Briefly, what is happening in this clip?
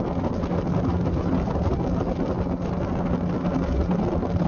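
Light aircraft engine and propeller running steadily in flight, with a strong steady hum and wind rush heard from the open cockpit.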